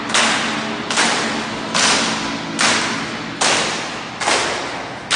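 A steady beat of loud, sharp drum-like hits, about one every 0.85 seconds, each ringing out with echo off the concrete of a parking garage.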